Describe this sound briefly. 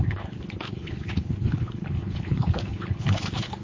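Small fishing boat's diesel engine running steadily at speed, with splashing water and wind on the microphone.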